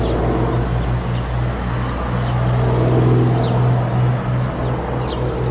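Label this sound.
light aircraft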